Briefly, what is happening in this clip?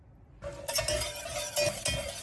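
Spoon and spatula clinking and scraping against a saucepan while a mixture is stirred: two longer stretches of scraping, with single sharp clinks between them.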